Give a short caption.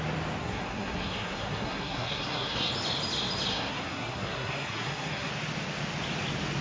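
Woodland ambience.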